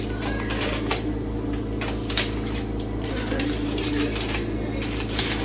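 Aluminium foil crinkling and rustling as it is peeled off a hot baking pan of macaroni, a run of irregular crackles and clicks over a low steady hum.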